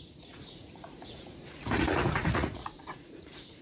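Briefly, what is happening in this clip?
Rottweiler panting in quick, even breaths while its ears are wiped.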